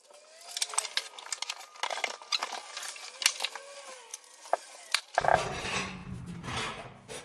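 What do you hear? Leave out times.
Copper pipe and brass fittings being handled and fitted: a string of sharp metallic clinks and knocks.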